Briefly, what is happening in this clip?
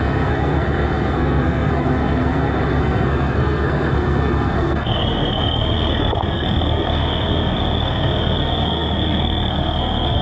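Combine harvester running at work, heard from inside its cab, as its unloading auger pours grain into a grain trailer.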